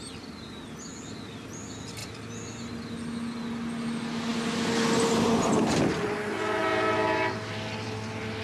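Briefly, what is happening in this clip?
Wheeling & Lake Erie diesel locomotive approaching, its engine drone growing louder.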